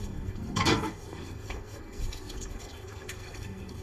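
Dishes being washed at a kitchen sink: water running from the tap, with a loud clatter of dishes about a second in and a few lighter clinks after.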